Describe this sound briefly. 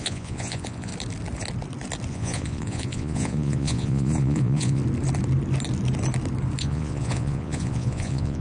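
Walking outdoors: scattered clicks and rustles from footsteps and the handheld phone, over a steady low traffic rumble.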